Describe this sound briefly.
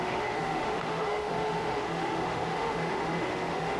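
Magnetic tape unit of a GE 210 computer running at speed: a steady machine whir and hum with its reel spinning fast.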